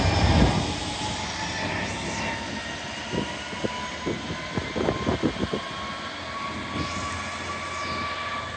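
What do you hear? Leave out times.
Red DB Cargo diesel freight locomotive running past.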